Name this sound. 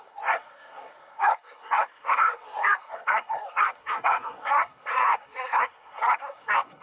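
dog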